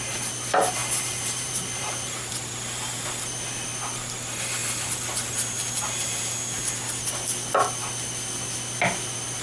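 Three sharp, hard knocks, one about half a second in and two close together near the end, over a steady low hum.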